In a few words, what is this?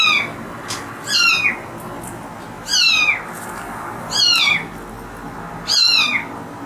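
kitten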